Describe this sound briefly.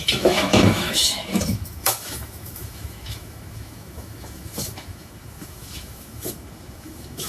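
A mixing bowl and a glass loaf pan being handled on a kitchen counter.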